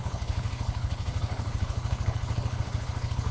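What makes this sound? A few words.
motorcycle engine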